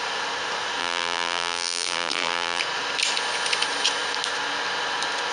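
Hands handling a laptop LCD panel in its lid: a short rustle about one and a half seconds in, then a sharp plastic click and several lighter clicks and taps, over a steady background hiss.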